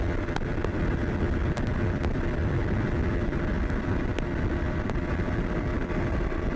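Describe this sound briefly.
KTM Duke 200's single-cylinder engine running flat out in sixth gear, pulling toward its top speed, under a steady heavy rush of wind on the microphone.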